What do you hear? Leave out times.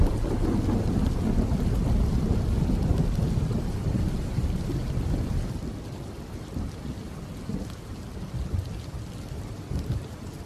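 Steady rain with thunder.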